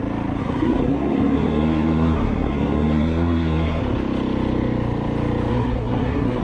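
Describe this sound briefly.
Dirt bike engine running under constantly changing throttle.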